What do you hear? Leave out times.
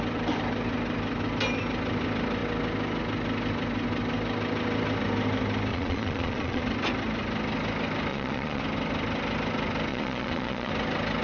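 Heavy-equipment diesel engine running steadily.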